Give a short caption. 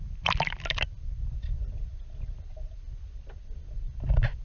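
Water sloshing and gurgling against a camera held at the water's surface, with a steady low rumble and sharp splashes as it breaks in and out of the water.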